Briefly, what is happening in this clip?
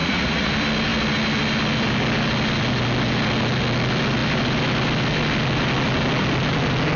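Syma X5C quadcopter's small motors and propellers buzzing loudly, heard through the drone's own onboard camera.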